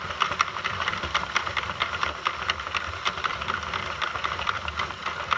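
Sentro 48-needle hand-cranked circular knitting machine turning with no yarn in the feeder, its plastic needles clicking past the carriage several times a second over a low rumble. The stitches drop off the needles as it turns, freeing the knitted tube from the machine.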